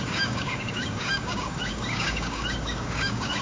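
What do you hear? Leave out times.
Plain chachalacas calling: a chorus of many short, repeated calls overlapping one another.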